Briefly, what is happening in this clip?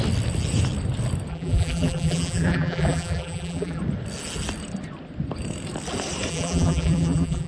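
A spinning reel, the angler's Shimano Vanquish 1000, is being cranked in spells as a hooked trout is played; its gears whir and stop several times. Wind rumbles on the microphone underneath.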